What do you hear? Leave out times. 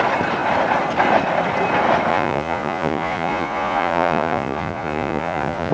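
Steam traction engine running as it moves slowly over concrete, a steady mechanical clatter and hiss.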